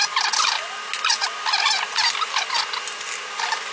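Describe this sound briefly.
Small metal parts of a brass ship light being handled and lined up by hand: a run of light scrapes, clicks and small squeaks, with a faint steady hum underneath.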